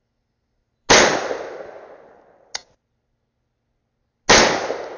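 Two shots from an unsuppressed 300 AAC Blackout AR-style rifle firing handloaded 220-grain subsonic rounds, about three and a half seconds apart, each a sudden loud report with a ringing tail that fades over about a second and a half. A short sharp click falls between them. The load is running at about 1,057 feet per second, just under the speed of sound.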